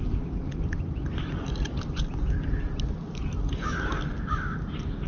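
Low wind rumble on the microphone with scattered light clicks and rustles from handling a fish right at the camera, and a short bird call about three and a half seconds in.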